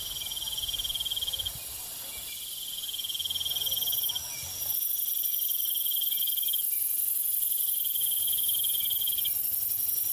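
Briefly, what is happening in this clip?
Insect chorus.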